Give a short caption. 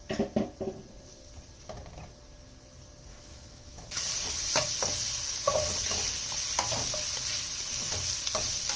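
A few spatula knocks on a nonstick wok over a faint sizzle.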